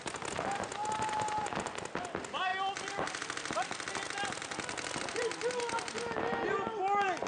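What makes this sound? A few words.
paintball marker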